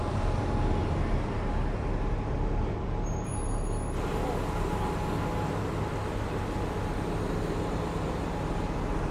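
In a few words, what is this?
bus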